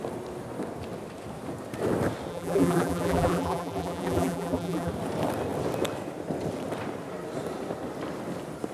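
Room noise from a seated audience: shuffling, rustling and small knocks, louder for a couple of seconds about one and a half to three and a half seconds in.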